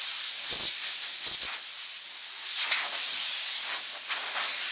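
Compressed-air blow gun blowing drilling swarf off a vehicle's metal roof, a loud steady hiss that swells and eases and cuts off abruptly near the end.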